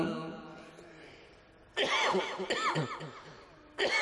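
A man's chanted prayer over a microphone ends and its echo fades. About two seconds in comes a sudden cough-like vocal burst, repeated by a strong echo, and another starts at the end.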